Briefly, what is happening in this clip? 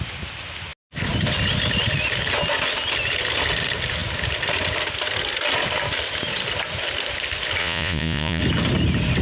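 Wind rumbling on the microphone while riding a bicycle along a dirt forest track.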